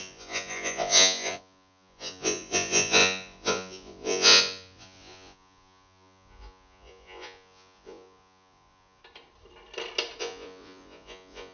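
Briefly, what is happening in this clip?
Metal parts of a restored Chalwyn Far East kerosene lantern being handled and fitted by hand: small clicks, taps and metal-on-metal scraping. The sounds come in scattered clusters.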